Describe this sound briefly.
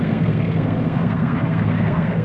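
Medevac helicopter running steadily in flight, its engine and rotor making a loud, even drone as it comes in low to a landing zone.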